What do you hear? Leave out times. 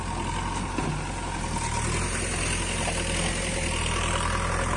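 Diesel engines of a tractor and a JCB backhoe loader running steadily.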